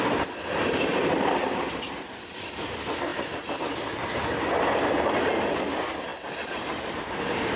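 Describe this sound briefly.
Westbound grain train led by GE AC44CW diesel locomotives passing close by.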